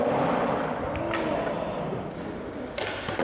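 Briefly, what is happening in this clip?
Skateboards doing flatground tricks on smooth concrete.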